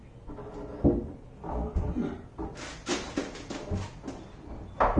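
Heavy wooden butcher block countertop being shifted and set down onto base cabinets by hand: wood scraping and knocking on the cabinet frames, with a sharp knock about a second in and the loudest knock near the end.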